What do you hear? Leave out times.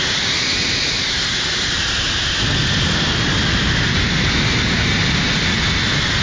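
3-inch cinewhoop FPV drone's motors and propellers whining steadily over a constant hiss.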